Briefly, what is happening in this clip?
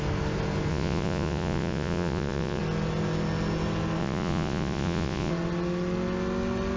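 A racing Triumph Spitfire's four-cylinder engine, heard from the cockpit under hard acceleration. Its note climbs steadily in long pulls and falls back sharply several times as the car works through the gears and corners.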